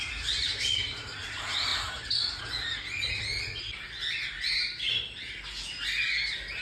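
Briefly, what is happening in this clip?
Cockatiel chicks squawking and chirping: a continuous run of many short, overlapping calls.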